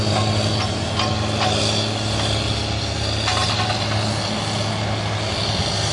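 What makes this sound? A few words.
motor grader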